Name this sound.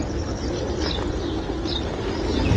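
pigeon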